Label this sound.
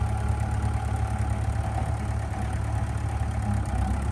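tractor engine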